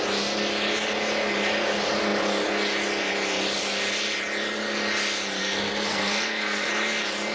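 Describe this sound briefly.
Turbocharged diesel engine of a super stock pulling tractor under full load as it pulls the sled.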